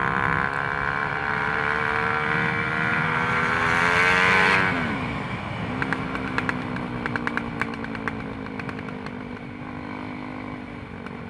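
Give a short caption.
Dirt bike engine under way.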